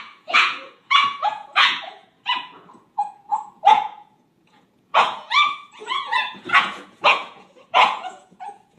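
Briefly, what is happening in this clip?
Two Boxer puppies barking at each other in rapid runs of short barks, broken by brief pauses, as they squabble over a pig ear chew.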